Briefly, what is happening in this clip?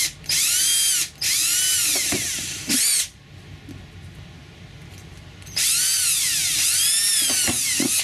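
Power drill boring through the plastic wall of a storage box into a 3D-printed spacer to take a fastener.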